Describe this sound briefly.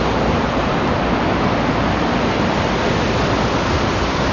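Fast mountain creek rushing over rocks: a steady, loud rush of whitewater.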